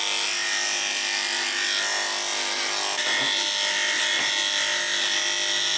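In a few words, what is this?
electric motor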